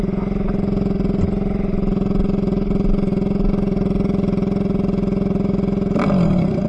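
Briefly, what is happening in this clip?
Enduro motorcycle engine running at a steady, unchanging pitch.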